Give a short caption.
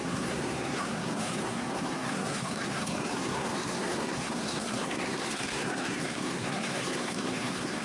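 Water from a garden hose trickling and splashing steadily into a muddy puddle. A few short, sharp sounds stand out.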